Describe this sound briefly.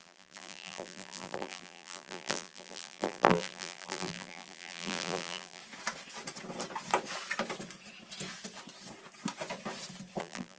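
Gloved hands handling and seating a foam gasket and plastic overflow parts against a bathtub's overflow opening.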